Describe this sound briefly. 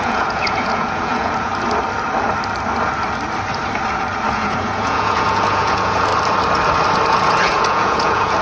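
Grifo electric paste machine running steadily: its motor turns the sieve drum, pressing pepper and tomato pulp through the screen.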